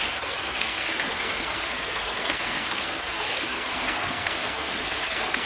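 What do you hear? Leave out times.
Steady hiss and splash of falling water from a tall indoor waterfall.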